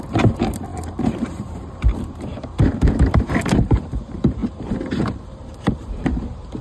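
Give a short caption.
Vinyl siding being unlocked with a hooked siding removal tool: irregular plastic clicks, snaps and scrapes as the panel's lap is pulled loose.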